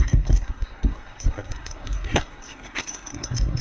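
A dog gnawing on a bone: irregular crunches and clicks, with its metal collar tags jingling.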